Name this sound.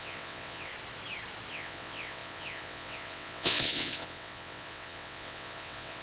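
arrow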